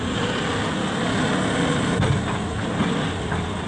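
Diesel engine of a Hitachi 200-class hydraulic excavator running steadily while the machine swings.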